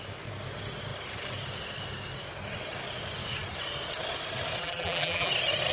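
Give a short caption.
Thunder Tiger Jackal 1/10-scale electric 4WD RC desert buggy driving on dirt.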